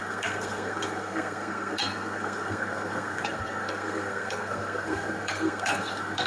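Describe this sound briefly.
Flat spatula stirring fenugreek seeds and whole red chillies in hot mustard oil in a nonstick kadhai: scattered sharp ticks and clicks over a steady faint hiss.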